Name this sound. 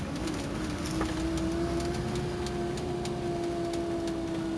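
bus engine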